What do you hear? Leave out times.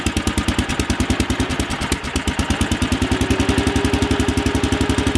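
Kohler 12 hp single-cylinder engine running on the bench on its first test run after a rebuild, with steady, even firing.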